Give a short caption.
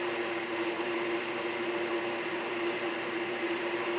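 1949 General Electric RA-949 portable dishwasher running a cycle with its lid closed: a steady, unbroken motor hum with one strong constant tone over an even wash of noise.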